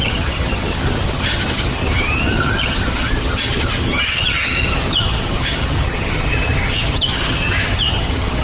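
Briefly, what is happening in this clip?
Wild insects keep up a steady, high, one-pitch drone, while birds give frequent short chirps and calls throughout. A faint low rumble runs underneath.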